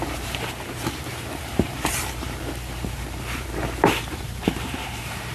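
Scrub Daddy sponge squeezed by a rubber-gloved hand in foamy cleanser in a plastic bucket: faint wet squishes with a few short squelching clicks, the loudest a little after three and a half seconds in.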